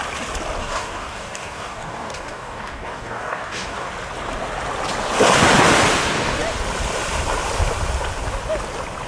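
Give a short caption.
Sea surf on a beach: waves breaking and washing in.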